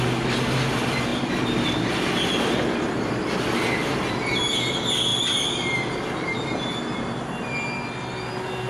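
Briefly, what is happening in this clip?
Freight train of autorack cars rolling by with a steady rumble of wheels on rail.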